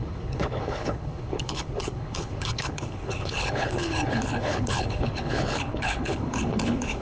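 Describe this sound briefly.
Chopsticks scraping and clicking against a ceramic bowl as the last scraps of chopped chili and garlic are shovelled into the mouth.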